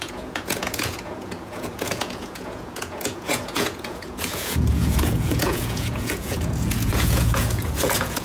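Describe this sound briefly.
A cardboard parcel being opened by hand: packing tape cut and torn, and the cardboard flaps crackling and rustling in a quick, irregular run of clicks and scrapes.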